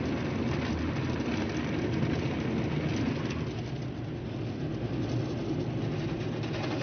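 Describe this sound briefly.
Sonny's tunnel car wash heard from inside the car: water spraying and brushes washing over the body over the steady rumble of the wash machinery.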